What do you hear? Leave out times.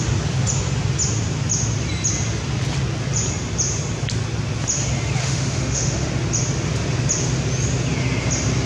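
Outdoor background: a steady low hum.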